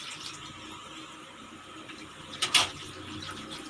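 Cornstarch-and-water slurry being stirred in a stainless steel bowl: a soft, steady liquid swishing, with one short clatter of the utensil against the bowl about two-thirds of the way through.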